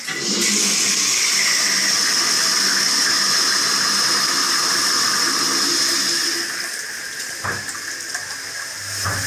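Presto sensor flushometer flushing a Duravit wall-hung toilet bowl. A rush of pressurised water starts about half a second in, stays loud for about six seconds, then eases to a quieter flow. Near the end there are two knocks, followed by a low steady hum.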